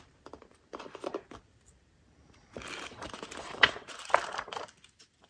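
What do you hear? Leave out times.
Hands riffling and turning the paper pages of paperback manga volumes and handling the books, in short irregular rustling bursts.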